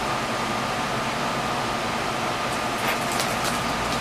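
Steady room hum of a running appliance, with a faint thin whine over a low drone. A few soft ticks come about three seconds in.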